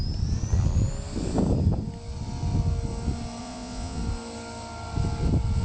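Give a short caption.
Walkera V450 electric RC helicopter spooling up.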